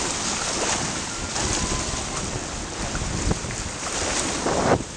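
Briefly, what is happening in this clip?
Water rushing and splashing around a multi-person raft sliding down a water-slide flume, with wind buffeting the microphone.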